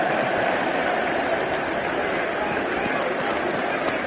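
Football stadium crowd: a steady mass of many voices and applause blending into one continuous noise.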